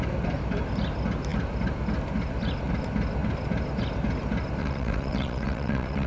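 GE B23-7 diesel-electric locomotive idling: a steady low throb that pulses about four times a second from its V12 diesel engine.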